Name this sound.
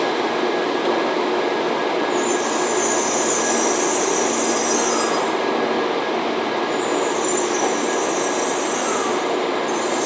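train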